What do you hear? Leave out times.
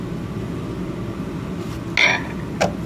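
Steady low background hum of room noise.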